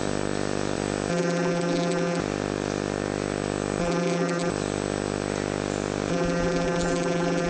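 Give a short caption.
A steady hum with many even overtones and a thin high whine throughout.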